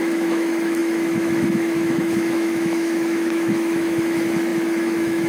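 Steady background hum with one constant mid-low tone over a faint even hiss, unchanging throughout.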